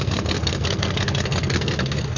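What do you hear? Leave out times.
Big-block Chevrolet V8 in a nitrous Chevy II Nova drag car idling low and steady.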